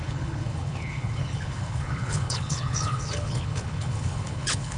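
Light rustling and scattered clicks of a long-tailed macaque walking over stones through grass and leaves, over a steady low rumble, with one sharper click near the end.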